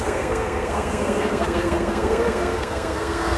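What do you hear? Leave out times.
People chatting over a low steady rumble of street traffic.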